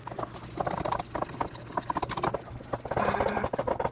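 Spoon stirring a thick mayonnaise-based sauce in a ceramic bowl: quick, repeated clinks and scrapes of the spoon against the bowl, coming fastest about three seconds in.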